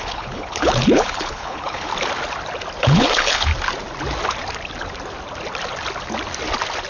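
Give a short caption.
Water bubbling and gurgling.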